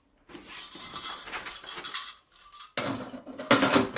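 Hands rummaging in a fabric carry bag and handling the titanium stove's stowed metal parts: rustling with light metallic clatter, in two bouts, the second louder, starting about three seconds in.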